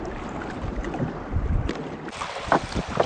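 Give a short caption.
Kayak paddle dipping and pulling through sea water, with splashes and drips off the blade, over wind on the microphone.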